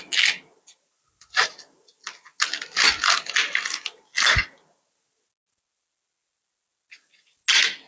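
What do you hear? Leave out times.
Cellophane wrapping being torn and pulled off a metal motorcycle crash bar.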